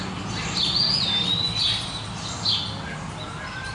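Wild birds chirping: a short high call repeated about once a second, with a longer whistled note that falls in pitch about a second in.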